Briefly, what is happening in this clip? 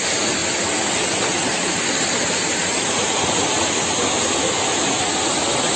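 Steady, even hiss of outdoor forest ambience with no distinct events.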